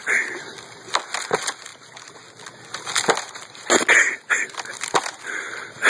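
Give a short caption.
Thin ice cracking under a person standing and bouncing on it in rubber boots.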